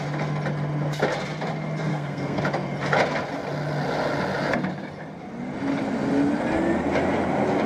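Automated side-loader arm on a Peterbilt 320 natural-gas garbage truck dumping a cart, the engine and hydraulics running with a steady hum and several knocks and clunks as the cart is shaken out and set down, the loudest about three seconds in. Near the end the engine rises in pitch as the truck pulls away.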